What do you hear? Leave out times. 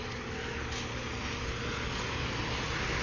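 Steady low hum of heavy construction machinery's diesel engine running.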